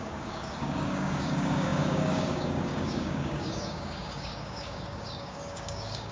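Birds chirping over and over in the background, over a steady low hum. A low droning motor sound swells about a second in and fades away over the next few seconds.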